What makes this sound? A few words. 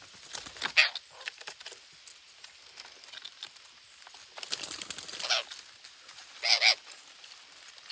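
bird wings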